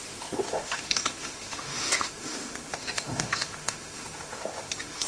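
A person quietly chewing a mouthful of burger, with many faint, short mouth clicks.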